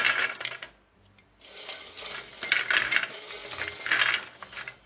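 Freshly fried shakarpare, crisp pieces of maida dough, clatter and rattle as they are tipped from a stainless-steel bowl onto a steel plate and turned by hand. There is a short burst at the start, then a longer run of rattling from about one and a half seconds in. The hard, dry clatter is the sign that they have fried crisp (khasta).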